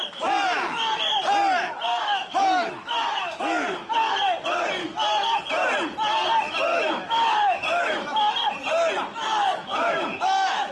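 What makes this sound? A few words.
crowd chanting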